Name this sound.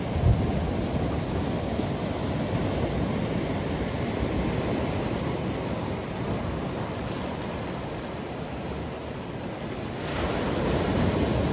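ocean waves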